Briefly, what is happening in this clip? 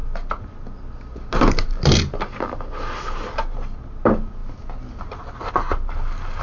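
A cardboard trading-card box being opened and handled: cardboard rubbing and sliding, with scattered sharp clicks and taps as hard plastic graded-card slabs are taken out and stacked.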